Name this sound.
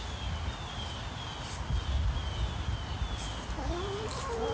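chicken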